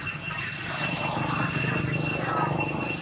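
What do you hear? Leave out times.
Steady, high-pitched insect chorus holding two unchanging tones.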